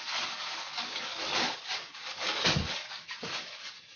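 Rustling and crinkling of plastic wrapping and cardboard packaging as parts are pulled out of a box, a continuous uneven rustle that fades near the end.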